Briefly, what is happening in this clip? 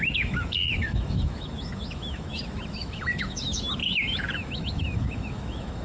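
Lesser shortwing (sikatan londo) singing in bursts of quick, high, twittering phrases separated by short pauses.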